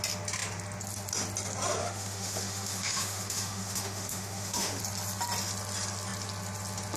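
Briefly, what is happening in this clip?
Egg sizzling in oil on a flat iron griddle (tawa), with a metal slotted spatula scraping and tapping the pan now and then as a paratha is pressed onto the egg. A steady low hum runs underneath.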